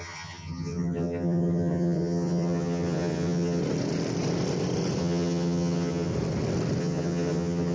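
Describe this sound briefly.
A two-wheeler pulling away and riding at road speed, with wind rushing over the handlebar-mounted microphone and a steady drone underneath.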